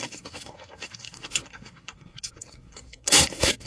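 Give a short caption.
Close-up eating sounds of pad thai, stir-fried rice noodles: irregular chewing with scattered short clicks and smacks.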